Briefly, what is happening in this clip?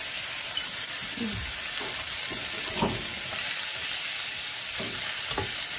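Food sizzling in a frying pan while it is stirred, with a few sharp knocks of a utensil against the pan.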